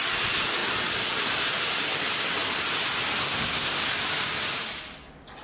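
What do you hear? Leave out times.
Steam locomotive blowing off steam.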